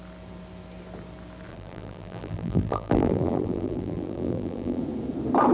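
A bowling ball is laid down on a wooden lane with a thud about three seconds in and rolls with a rumble. Near the end it crashes into the pins.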